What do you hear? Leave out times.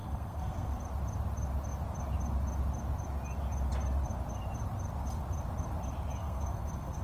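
Insect chirping.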